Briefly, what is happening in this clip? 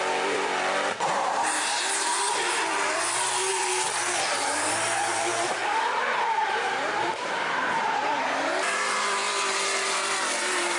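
Drift cars' engines revving up and down over and over as they slide, with tyres squealing and skidding.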